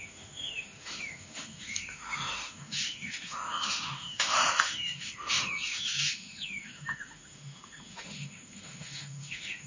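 Small birds chirping: many short, quick falling chirps, scattered irregularly, with a brief rustling burst about halfway through.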